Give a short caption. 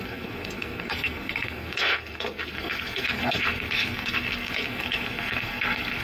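Minced garlic sizzling in hot oil in a steel wok, with a metal spatula scraping and clicking against the wok as it is stirred.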